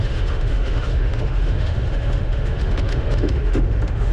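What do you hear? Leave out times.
Dogs barking in short yaps, a few at a time at irregular intervals, over the steady low rumble of wind and a bicycle's knobby tyres rolling across grass.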